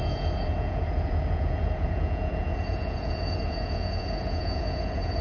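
Norfolk Southern diesel locomotives rolling slowly past at close range, their engines running with a steady low rumble and a steady whine above it.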